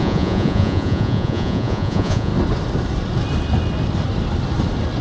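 Diesel-hauled passenger train running along the track, heard from an open window of a moving coach: a loud, steady rumble of wheels on rail.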